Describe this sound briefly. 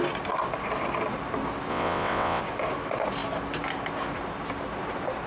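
Screwdriver backing screws out of a Furman power strip's sheet-metal case, with scattered small metal clicks and taps as the case is handled on a steel bench.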